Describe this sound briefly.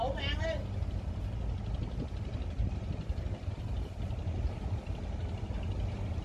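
Fishing boat's inboard diesel engine running at a steady low drone as the boat moves slowly through the harbour.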